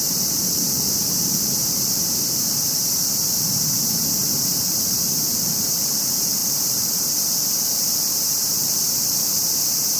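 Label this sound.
thunder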